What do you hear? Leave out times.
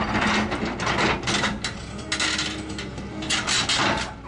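Tracked excavator demolishing a scrap bulldozer: repeated crunching, clanking and scraping of steel as the bucket wrenches the dozer's track and frame apart.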